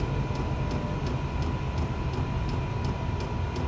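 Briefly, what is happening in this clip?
Vevor 8 kW diesel heater's fuel dosing pump ticking at a regular, even pace over the steady low hum of the running heater, as it starts up and gets going.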